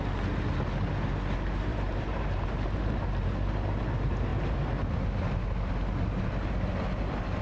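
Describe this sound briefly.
Heavy cargo truck engines running in slow border traffic: a steady low engine drone over road noise.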